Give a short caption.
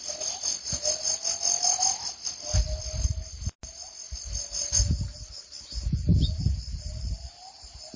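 Outdoor ambience: a steady high insect drone under a string of whistled notes that waver, rise and slide.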